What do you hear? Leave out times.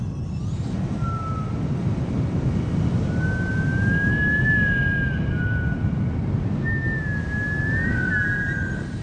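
A high wavering whistle gliding up and down over a steady rushing noise.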